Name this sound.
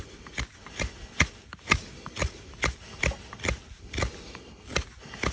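farrier tool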